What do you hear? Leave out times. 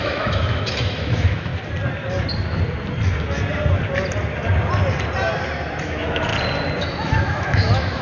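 Basketballs bouncing on a hardwood gym floor, with players' voices echoing in a large sports hall.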